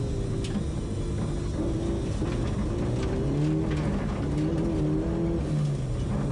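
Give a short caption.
Mazda 323 GTR's turbocharged four-cylinder engine heard from inside the cabin, its pitch rising and falling again and again as the rally car accelerates and lifts off.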